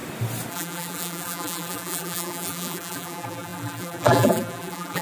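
Hands rubbing and pressing soft paratha dough against a floured stone counter, a quiet scuffing, with one brief loud knock about four seconds in.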